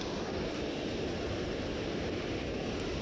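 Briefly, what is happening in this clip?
Steady rushing of water pouring over a dam spillway.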